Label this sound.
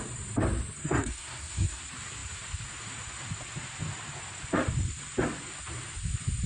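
hammer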